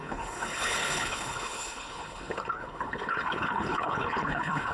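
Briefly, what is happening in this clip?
Scuba regulator breathing heard through an underwater camera housing.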